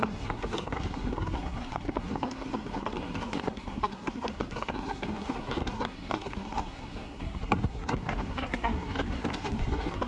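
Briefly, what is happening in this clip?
Enduro e-bike descending a rocky trail: a constant rattle and clatter of the bike's frame, chain and tyres knocking over rock, with wind on the microphone.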